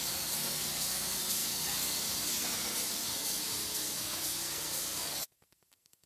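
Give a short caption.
Steady hiss of room noise with a faint low hum.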